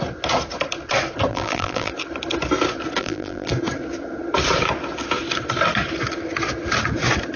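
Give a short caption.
Handling noise from trading cards and a metal tin lunch box.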